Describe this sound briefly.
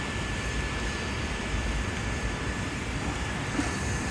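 Steady low rumble of glassblowing hot-shop equipment.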